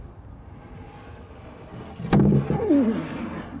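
Large cylindrical neodymium magnets snapping together through a chicken bone, crushing it: one sharp crack about two seconds in.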